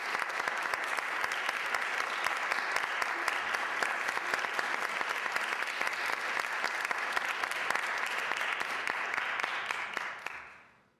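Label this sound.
audience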